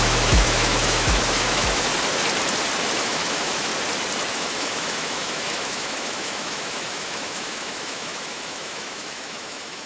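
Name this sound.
rain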